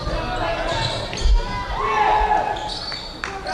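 Basketball being dribbled on a hardwood gym court, with scattered thuds and faint voices echoing in the large hall.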